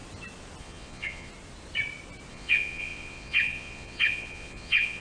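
Lesser spotted eagle nestling calling: a series of about eight sharp, high yelps, roughly one every three quarters of a second, each trailing into a short held whistle. The calls start faint and grow louder.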